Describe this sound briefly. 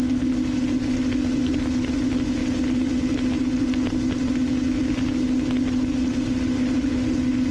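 Electric motor and propeller of an RMRC Strix Strato-Surfer flying wing in flight, droning at one steady pitch at constant cruise throttle. Low wind rumble on the GoPro's microphone rides underneath.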